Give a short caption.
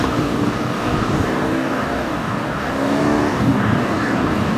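BMW R1200GS Adventure motorcycle's boxer-twin engine under way, rising in pitch several times as it accelerates, over a steady rush of noise.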